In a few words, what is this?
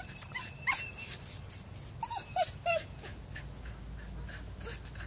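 dog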